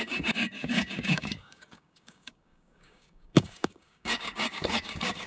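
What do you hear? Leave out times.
Hand saw cutting through a log, in three runs of quick back-and-forth strokes with short pauses between.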